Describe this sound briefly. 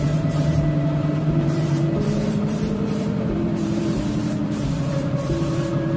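Gravity-feed spray gun hissing steadily as compressed air atomises candy red paint onto a motorcycle fuel tank, the spray cutting off briefly several times as the trigger is let go between passes.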